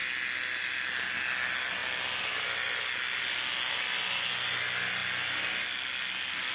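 Electric pet hair clipper running steadily, a constant buzzing hiss with a faint low hum underneath.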